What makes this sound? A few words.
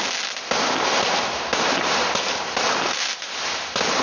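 firework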